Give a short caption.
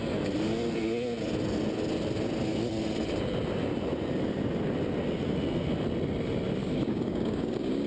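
2001 KTM 380 MXC's single-cylinder two-stroke engine run hard along a dirt track, its pitch sweeping up and down several times as the rider works the throttle and gears.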